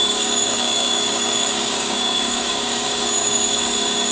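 Pressure washer motor running steadily with a high whine while the soap cannon sprays foam with a dense hiss.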